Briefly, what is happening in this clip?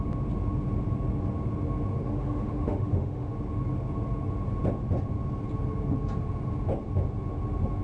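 Bombardier B 82500 AGC multiple unit running along the track, heard from inside its driving cab: a steady low rumble with scattered faint clicks from the rails.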